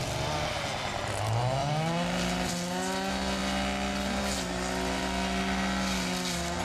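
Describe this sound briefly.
Petrol brush cutter engine at high revs.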